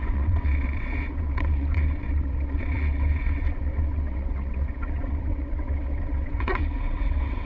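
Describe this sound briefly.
Motorboat running with a steady low rumble of engine, water and wind on the microphone.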